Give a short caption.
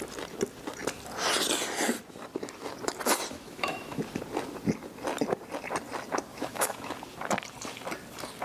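Close-miked chewing and biting of Peking duck rolled in a thin pancake: a dense run of wet mouth clicks and smacks.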